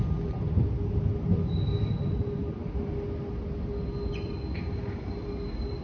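SMRT C151 metro train pulling in alongside the platform: a steady wheel rumble with a steady whine, and a thin high wheel squeal that comes and goes. A couple of light clicks about four seconds in.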